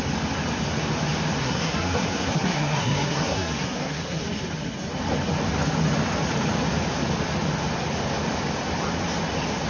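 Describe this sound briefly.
Inside a Neman 5201 city bus.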